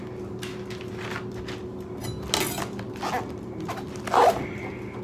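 A few short scraping and rustling sounds of raw cabbage and a kitchen knife being handled on a cutting board, the loudest about four and a half seconds in.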